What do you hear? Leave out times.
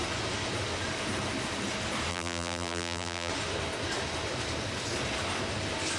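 Loaded coal hopper cars rolling slowly past on steel rails: a steady, loud rumble of steel wheels with clickety-clack from the trucks and rail joints, and a faint steady wheel squeal from the curve.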